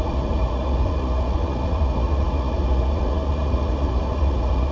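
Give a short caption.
Steady low rumble and hiss of a laminar flow cabinet's blower running, with faint steady tones over it.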